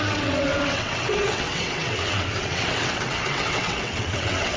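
HO-scale slot cars running laps on a four-lane track: a steady whir of their small electric motors.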